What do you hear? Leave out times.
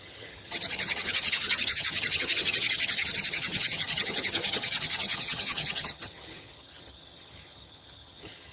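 Hand drill friction fire: a half-inch wooden spindle spun back and forth between the palms, its tip rubbing and grinding in the burn hole of a very thin wooden fireboard.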